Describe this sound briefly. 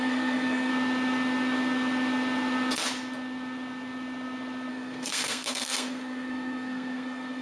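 Lincoln 180 MIG welder running flux-core wire, striking short crackling arcs on steel rod in three brief goes.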